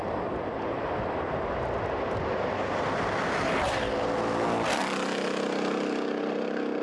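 High-performance cars running flat out, engines at high revs, with a close pass that is loudest about three to four seconds in. After that a steady pitched engine note carries on.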